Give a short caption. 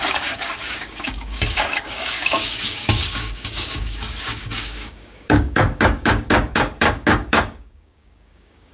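Toilet brush scrubbing a ceramic toilet bowl sprinkled with soda crystals: a continuous wet, scratchy swishing.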